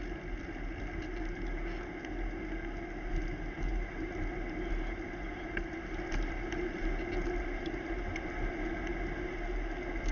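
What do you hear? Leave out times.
Bicycle rolling along a road, its tyres making a steady rolling hum, with wind buffeting the bike-mounted camera's microphone and scattered small clicks and ticks.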